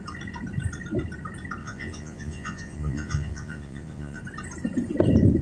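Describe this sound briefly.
Water sloshing and splashing along the hull of a moving excursion boat over a steady low rumble.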